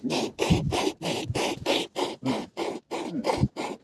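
Jets of camel milk squirting from the teats into a steel bowl of frothy milk during hand milking. The squirts come in a steady rhythm of about three a second, each a short hiss.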